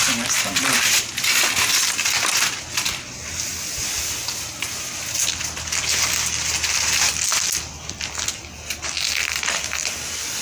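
Masking tape being peeled off painted window trim and crumpled in the hands: irregular crinkling and crackling with a few sharper snaps.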